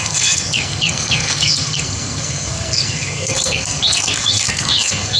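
Small birds chirping in quick runs of short falling notes, with a few sharp crunches and knocks as fish flesh and bone are pressed through a boti, a fixed upright cutting blade.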